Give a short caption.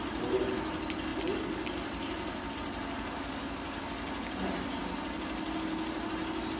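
A steady machine hum, like a motor or engine running, with a wavering tone that comes and goes and a few faint clicks.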